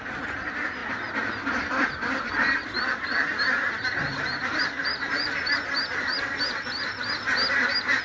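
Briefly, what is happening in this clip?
A large flock of khaki Campbell ducklings peeping all together: a dense, steady chatter of many short, high, overlapping peeps.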